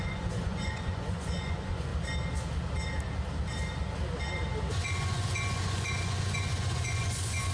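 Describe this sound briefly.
CSX diesel freight locomotives passing at speed, sounding their air horns in long and short blasts over a deep engine and wheel rumble. Several short clips are cut together, so the horn chord changes suddenly a few times.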